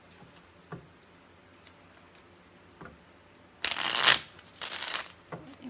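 A deck of tarot cards being shuffled: a couple of light taps, then two short, loud shuffling bursts about three and a half and four and a half seconds in.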